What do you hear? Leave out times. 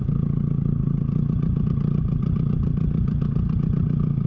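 Small outboard motor running steadily at low trolling speed, a constant even hum heard from aboard the boat.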